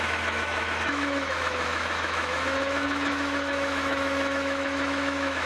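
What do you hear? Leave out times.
Fire engines' diesel engines idling steadily.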